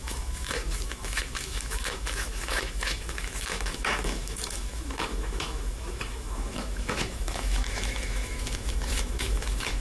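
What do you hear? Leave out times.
Tarot cards being shuffled and handled: irregular soft flicks and papery clicks.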